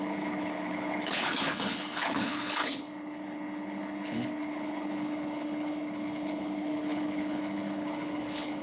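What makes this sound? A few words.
button setting machine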